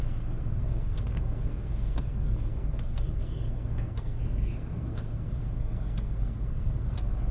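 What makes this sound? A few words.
clock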